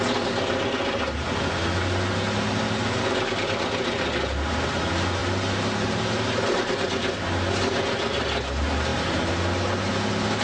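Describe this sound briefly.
Large drum wood chipper running under load, its spiked feed roller drawing in a tree trunk to be chipped. It makes a loud, steady machine din.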